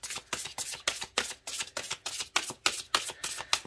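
A deck of oracle cards being shuffled by hand: a quick, even run of papery card flicks, about five a second, with a sharper snap right at the start.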